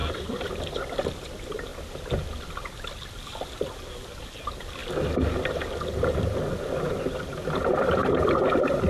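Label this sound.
water splashing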